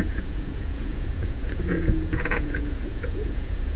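Cardboard packaging being opened and a plastic-wrapped unit lifted out of it: scattered rustles, scrapes and small knocks, with a quick cluster of clicks about two seconds in, over a steady low hum.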